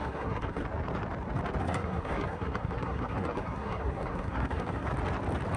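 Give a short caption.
Wind buffeting the phone's microphone in a moving car: a loud, steady rushing noise with no clear engine note.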